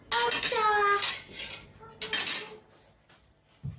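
Metal forks and spoons clinking against each other as they are handled, in two short clusters, about half a second in and just after two seconds. A short, high, falling vocal sound from a child overlaps the first clinks.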